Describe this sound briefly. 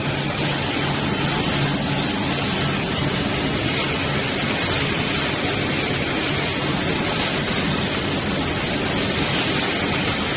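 Kitchen towel roll conveyors and packaging machinery running: a steady, even mechanical noise with a low hum underneath.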